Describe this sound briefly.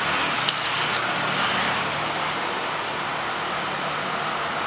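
Steady road traffic noise from passing vehicles, with a few swells as some pass closer.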